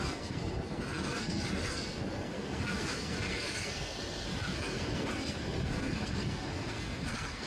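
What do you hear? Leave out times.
A train hauled by a VR Class Hr1 steam locomotive passing close by at speed.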